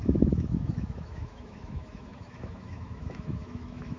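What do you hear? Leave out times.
Footsteps on the ground, heard as irregular low thuds.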